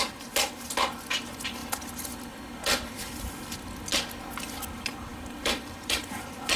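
Gerber Pack Hatchet blade chopping into a small stick of wood on a tree stump: about ten sharp chops at uneven intervals.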